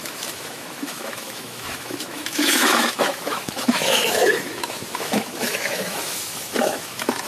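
Asian elephant moving through tall grass close by: irregular bursts of rustling and crunching, loudest about two and a half seconds in, again about three and a half seconds in and near the end.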